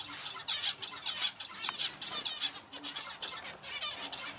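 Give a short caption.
Male zebra finch singing.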